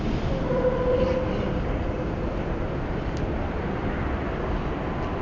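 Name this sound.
street traffic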